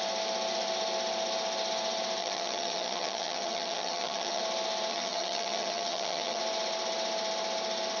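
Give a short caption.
Steady whirr and hum of a home-movie film projector running.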